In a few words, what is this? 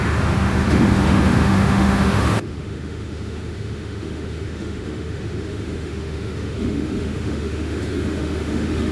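tractor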